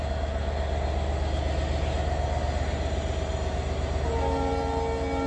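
A steady low rumble, then a train horn sounding several tones at once from about four seconds in, held as a long chord.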